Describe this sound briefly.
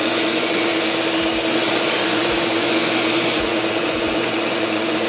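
GIB BDS-610 belt-and-disc sander running with a steady motor hum while a wooden block is ground against its sanding disc to round the corners. The rasp of wood on abrasive grows and eases a few times as the block is pressed and moved across the disc.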